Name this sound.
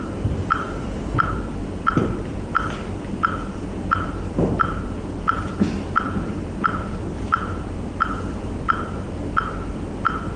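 metronome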